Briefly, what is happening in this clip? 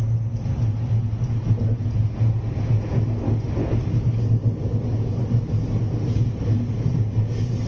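Electric multiple-unit train running at speed, heard from just behind the driver's cab: a steady low rumble of wheels on rail and running gear.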